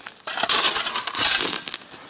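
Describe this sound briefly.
Shovels scraping and pushing crushed stone across a dirt road.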